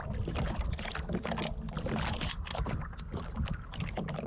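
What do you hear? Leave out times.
Small waves slapping irregularly against the hull of a low layout boat on choppy water, with a steady low rumble underneath.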